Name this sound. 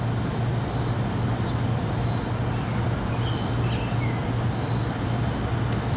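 insect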